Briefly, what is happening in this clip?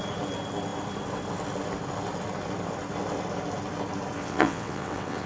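Aquarium filter running: water splashing and bubbling steadily over a faint low pump hum.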